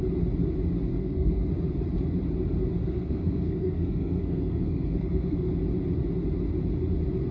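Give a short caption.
Jet airliner taxiing, heard from inside the passenger cabin: a steady low rumble of the engines at taxi power and the aircraft rolling along the taxiway.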